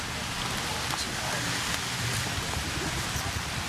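Wind buffeting the microphone in a low, uneven rumble, over a steady hiss of rain.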